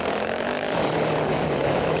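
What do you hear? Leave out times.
Off-road racing motorcycle engine at full race pace, its revs rising and falling over and over as the throttle is worked across rough desert ground.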